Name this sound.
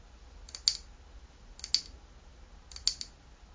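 chewing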